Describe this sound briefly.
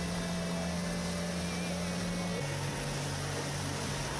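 Motorboat engine running at speed under way, towing a tube, over a steady rush of wind and water.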